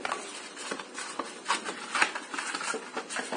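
Card stock being handled and pressed into place by hand: soft, irregular rustles and light taps of paper against paper and the cutting mat.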